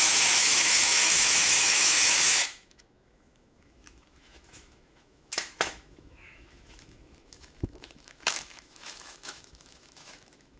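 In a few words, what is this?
power tool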